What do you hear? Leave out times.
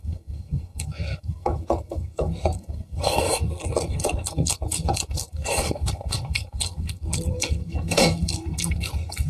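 Close-miked wet chewing and lip-smacking as mouthfuls of rice and curry are eaten by hand, with many short clicks and smacks.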